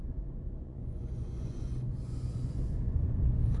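Steady low rumble of a car's engine and tyres heard from inside the cabin while driving slowly, with a faint hiss rising in the middle.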